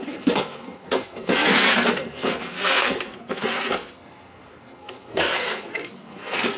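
Handling noises: a run of irregular rustles and clatters with two sharp clicks about half a second in, the longest rustle lasting under a second.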